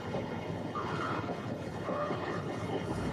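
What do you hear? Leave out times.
Train horns.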